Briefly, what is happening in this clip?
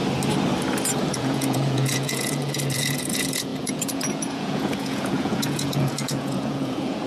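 Scattered light metallic clinks and taps.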